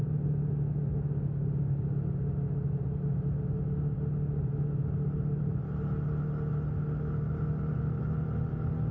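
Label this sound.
motorcycle engine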